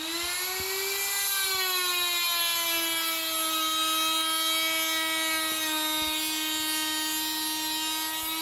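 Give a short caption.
Electric die grinder whining at high speed, its homemade hollowed-burr eye tool pressed into wood to cut a round eye.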